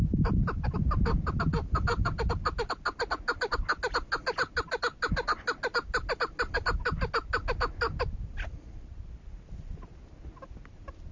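Chukar partridge calling: a long, rapid run of short clucking notes, about six a second, that grows stronger and stops abruptly about eight seconds in.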